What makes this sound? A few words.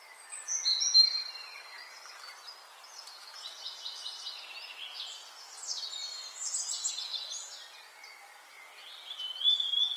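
bird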